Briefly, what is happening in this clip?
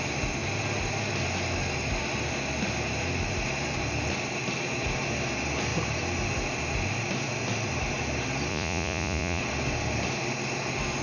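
TIG welding arc on a stainless steel O2 sensor bung, back-purged with argon.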